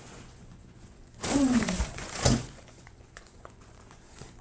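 Plastic shopping bag crinkling as it is handled. The crinkling is loudest for about a second, starting one and a half seconds in, and lighter rustles and small knocks follow.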